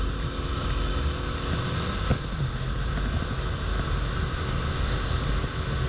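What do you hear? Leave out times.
Bajaj Pulsar RS200's single-cylinder engine running under way, with heavy wind rumble on the microphone.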